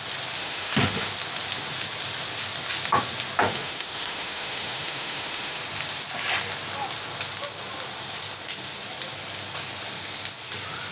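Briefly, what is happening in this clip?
Sardine-and-egg patties frying in hot oil in a nonstick pan: steady sizzling with scattered clicks and scrapes of a spatula against the pan.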